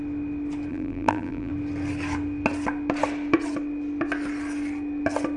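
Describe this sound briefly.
Spatula scraping thick cake batter out of a glass container, with a dozen or so sharp clicks as it knocks against the rim and a few short scrapes. A steady low hum runs underneath.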